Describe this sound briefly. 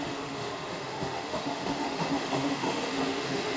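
Italian regional electric train passing close at about 80 km/h through a speed restriction.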